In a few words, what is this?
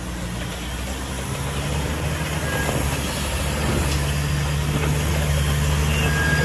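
pickup truck engine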